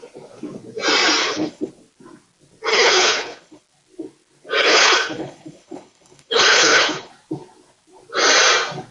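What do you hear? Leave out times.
A person inflating a vinyl blow-up raft by mouth.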